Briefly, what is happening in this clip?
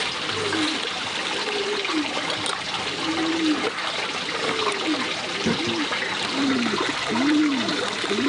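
Steady rush of running water.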